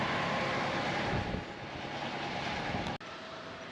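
Auto-rickshaw (tuk-tuk) on the move, heard from aboard: a steady engine drone under dense wind and road noise. About three seconds in the sound cuts out abruptly and comes back quieter.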